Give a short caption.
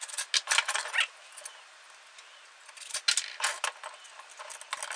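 Small metal clicks and clinks, irregular and sharp, as steel lock nuts and bolts are fitted by hand onto the chrome tubular footrest ring of a swivel bar stool.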